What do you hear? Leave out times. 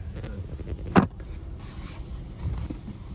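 Knocks and rustling inside a car cabin as someone twists round to reach into the back seat, over a steady low rumble.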